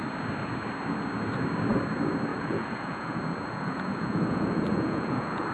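Storm wind buffeting the microphone: a low, gusty rumble that swells and eases every second or two.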